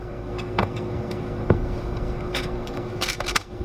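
Antique hand-operated candy chopper cutting a rope of hard candy: sharp metal clacks of the blades and hard candy pieces clattering onto the steel table. A few single clicks come first, then two quick clusters of clacks in the second half, over a steady hum.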